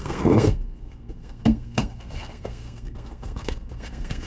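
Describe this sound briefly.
A cardboard case being cut and torn open: a run of short scraping rips with a few sharp knocks.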